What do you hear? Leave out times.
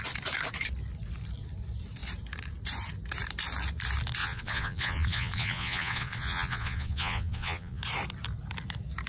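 Aerosol spray-paint can spraying onto a sheet-metal amplifier chassis: long steady hisses with brief breaks.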